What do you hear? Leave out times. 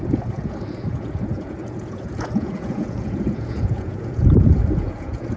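Wind on the microphone over gently lapping pool water.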